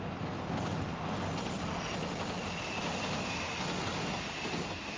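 Kintetsu express train passing on the railway bridge, a loud steady rumble of wheels and running gear. A thin high tone joins in about two seconds in, and the noise begins to fade near the end as the train goes by.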